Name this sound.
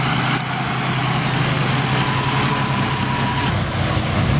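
car engine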